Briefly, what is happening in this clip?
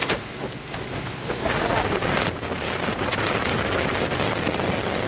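Wind rushing over the microphone of a phone on a moving motorcycle, with motorcycle and traffic noise beneath on a rain-soaked, flooded road.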